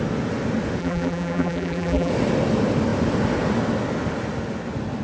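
Ocean surf breaking and washing up a sandy beach: a steady rushing that swells about one and a half seconds in and eases off near the end.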